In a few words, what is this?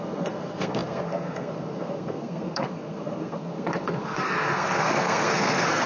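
rain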